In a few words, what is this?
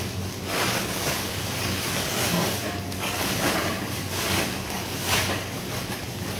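sack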